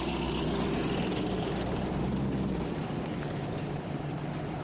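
Chevrolet Malibu's engine running as the car pulls away. Its deep rumble drops out about three seconds in, leaving the steady engine sound of passing street traffic.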